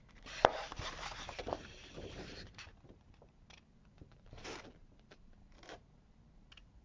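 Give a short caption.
A large paper lyric sheet being unfolded and handled: papery rustling and sliding in two longer stretches, with two sharp snaps and scattered small ticks.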